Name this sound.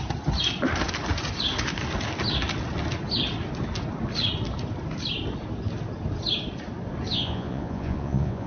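bird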